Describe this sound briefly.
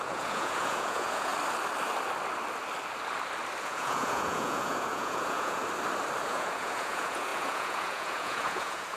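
Sea waves breaking and washing over shoreline rocks, a steady rush that surges several times.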